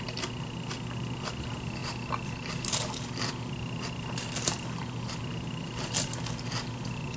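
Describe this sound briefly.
A person chewing salad with the mouth closed.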